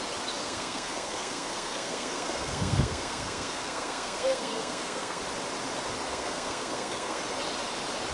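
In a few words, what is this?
hive tool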